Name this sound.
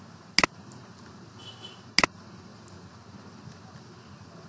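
computer mouse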